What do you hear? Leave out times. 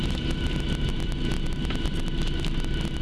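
Cabin noise of a Boeing 737-700 heard from a seat over the wing: the CFM56-7B jet engines running with a steady deep rumble and a few steady tones, the aircraft rolling on the ground.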